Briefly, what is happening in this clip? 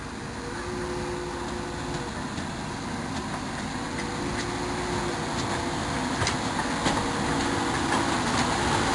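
A miniature railway locomotive's diesel engine running.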